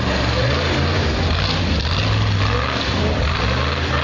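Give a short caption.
A rock bouncer buggy's engine being revved hard and repeatedly, its pitch rising and falling again and again as the buggy claws up a steep rock hill.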